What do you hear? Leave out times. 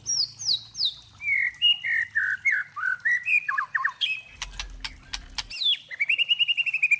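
Juvenile white-rumped shama (murai batu trotol) giving its rattling 'kretekan' calls: fast runs of short chirps, many sliding downward in pitch, one after another.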